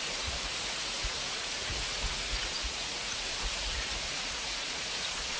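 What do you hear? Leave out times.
Steady, even hiss of river ice floes and slush drifting and rubbing together on the current.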